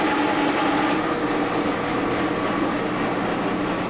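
Old milling machine running, its spindle turning with a steady, even hum.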